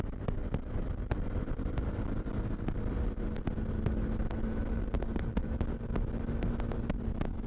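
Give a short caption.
Motorcycle riding at highway speed: a steady engine hum under heavy wind rush and buffeting on the helmet microphone.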